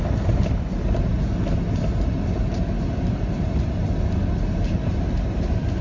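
Steady low rumble of a 2003 Chevrolet's engine and tyres, heard from inside the cab while driving on a dirt and gravel road.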